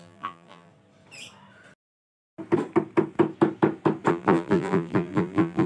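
Fast, even knocking, about six or seven knocks a second, each with a short ringing tone. It starts about two and a half seconds in, after a moment of dead silence.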